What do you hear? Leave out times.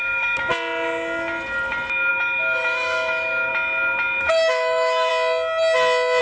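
Train horns one after another. First a small vintage diesel shunter's single-note horn gives repeated short toots.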